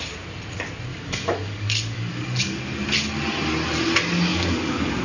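Several sharp metallic clicks and knocks as a spoked motorcycle wheel is handled and set onto a wheel stand, over a low hum.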